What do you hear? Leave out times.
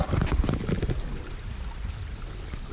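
Close handling noise.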